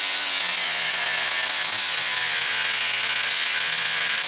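Electric angle grinder grinding down the welded top of a steel leaf-spring pad clamped in a vise. It runs steadily under load, its pitch wavering slightly as the disc bears on the metal.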